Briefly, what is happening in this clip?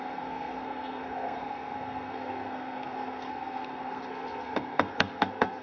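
Steady background hum.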